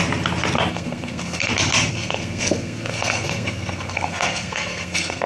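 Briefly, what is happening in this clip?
Origami paper rustling and crackling as it is folded and creased by hand: faint, irregular small crackles.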